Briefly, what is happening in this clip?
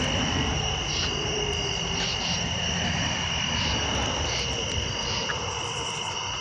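Crickets trilling in a steady, continuous high-pitched night chorus, over a faint low rumble.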